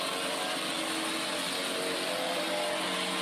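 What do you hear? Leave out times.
Reversible vibratory plate compactor running steadily, its engine and vibrating plate working over loose gravel. The engine note wavers slightly in pitch as the machine is steered.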